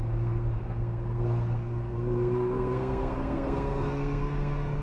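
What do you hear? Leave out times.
Alfa Romeo 4C race car's turbocharged four-cylinder engine at racing speed, heard from inside the cockpit.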